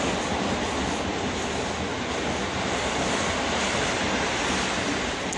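Passenger train passing at speed: a steady rush of coaches and wheels on the rails, easing slightly near the end.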